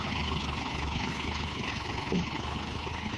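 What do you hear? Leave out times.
Loaded light dump truck's diesel engine running steadily at idle.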